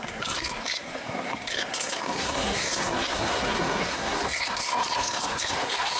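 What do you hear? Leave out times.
Powered crab-pot puller hauling a pot line up over its sheave.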